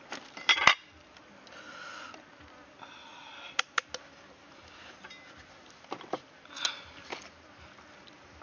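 Scattered knocks and clicks of a cleaver, knife and a whole raw chicken being handled and set down on a wooden chopping block, the loudest about half a second in, with an insect buzzing briefly in between.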